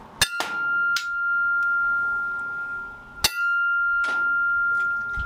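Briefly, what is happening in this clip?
Leaf-spring steel cleaver chopping at a thin steel rod on an anvil.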